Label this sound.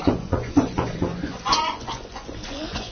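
animal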